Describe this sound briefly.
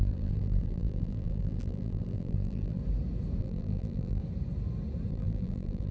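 Airliner cabin noise while taxiing: a steady low rumble from the engines and the aircraft rolling along the taxiway, heard from inside the cabin.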